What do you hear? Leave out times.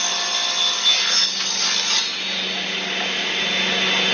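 Table saw running and cutting mitres through old hardwood fence-post timber on a crosscut sled, in two separate runs.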